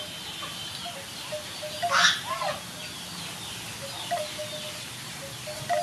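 Yard ambience with a chicken calling once, loudest about two seconds in. Under it, soft chime-like tinkling tones repeat throughout.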